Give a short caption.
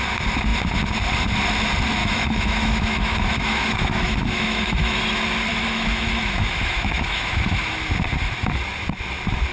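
Sport motorcycle engine at speed under heavy wind noise on the bike-mounted microphone.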